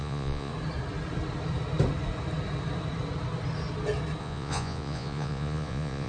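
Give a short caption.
A steady low rumble of background machinery, with a few light knocks of a serving ladle against a bowl as curry is spooned in.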